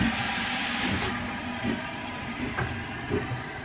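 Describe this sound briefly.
Steam tank locomotive pulling away from a standstill.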